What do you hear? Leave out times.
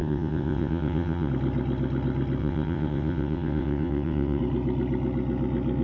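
A 2014 Dodge Challenger R/T's stock-exhaust 5.7-litre HEMI V8 is warm-started.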